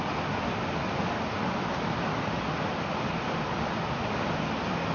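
Steady running noise of an N700A Shinkansen, heard inside the passenger cabin: an even rumble and rush with no distinct events.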